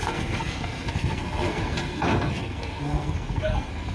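Diesel tractor engine running steadily to power its hydraulic tipping trolley while it unloads a load of sand. One short, loud bang comes about two seconds in.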